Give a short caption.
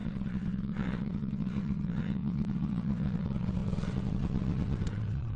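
Snowmobile engine held at steady high revs while pushing through deep snow.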